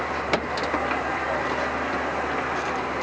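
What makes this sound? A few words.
machinery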